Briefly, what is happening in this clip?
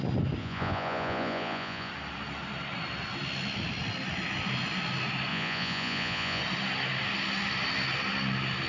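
Philippine Airlines Bombardier Dash 8 Q400's Pratt & Whitney PW150A turboprops running at taxi power.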